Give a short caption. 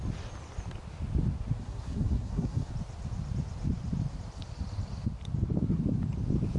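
Wind buffeting the microphone in uneven low gusts, with tree leaves and branches rustling.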